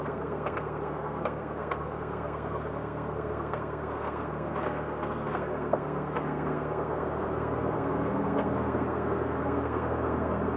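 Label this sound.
aircraft engine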